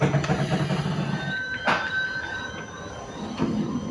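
Sound from a television's speakers picked up in the room: a low drone for the first second and a half, then a sharp knock about two seconds in with a short high tone.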